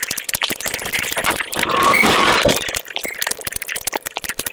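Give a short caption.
Close-up eating sounds.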